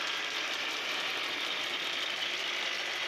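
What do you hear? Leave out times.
Old flat-belt-driven American sash sticker (a sash moulding machine) running just after start-up: a loud, steady mechanical clatter and whir of belts, pulleys, gears and the spinning cutter head, with its knives taken out.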